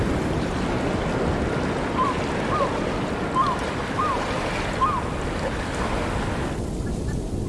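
Steady rushing of wind and lapping water at a lake shore, with a bird giving five short calls in the middle. The higher hiss drops away near the end.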